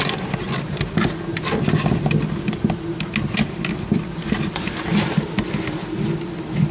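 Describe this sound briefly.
Screwdriver turning a terminal screw to fasten a crimped ring terminal onto a circuit breaker's line-side terminal, with wires and the plastic breaker body being handled: irregular small clicks and taps, a few of them sharper.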